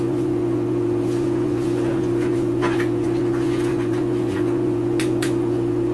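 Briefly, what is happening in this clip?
A steady low hum made of two constant tones, with a few faint clicks from a small plastic toy remote control being handled.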